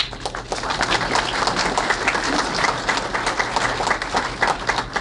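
Audience applauding, with many hands clapping together. The applause starts right away and dies down near the end.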